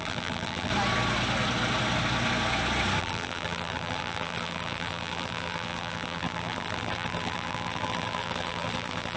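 Outrigger boat's engine running steadily under way, its low note changing slightly about two and a half seconds in.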